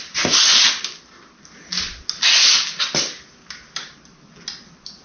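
Windshield mounting brackets being slid and adjusted by hand on a motorcycle's chrome fork tubes: three short scraping rubs in the first half, then a few light clicks.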